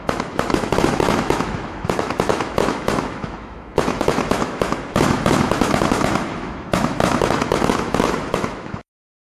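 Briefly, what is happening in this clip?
Fireworks going off: dense volleys of sharp bangs and crackles.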